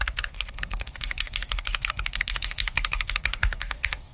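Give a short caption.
Fast typing on a Keychron Q9, a 40% mechanical keyboard with an aluminium case, metal plate and double gasket mount, at about 95 words a minute.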